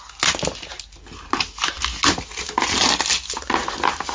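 Plastic shrink-wrap on a boxed card deck being picked at with fingernails and torn open, crinkling in quick, irregular crackles.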